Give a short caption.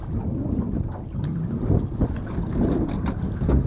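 Wind buffeting the microphone over water noise around a small fishing boat.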